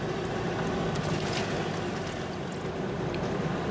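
Steady engine and road noise of a moving car, heard from inside the cabin: an even low hum.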